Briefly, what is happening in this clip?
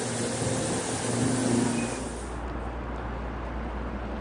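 A Korail electric multiple-unit commuter train pulls into the platform, its motors giving a steady whine and its air system letting out a long hiss.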